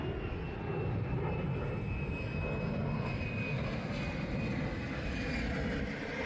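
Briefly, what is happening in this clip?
F-35 Lightning II fighter jet flying low on approach with its landing gear down: a loud jet rumble with a thin high whine that slowly falls in pitch.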